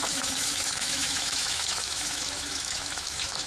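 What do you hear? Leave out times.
Onions and masala frying in hot oil in a kadhai: a steady sizzle with scattered crackles and pops.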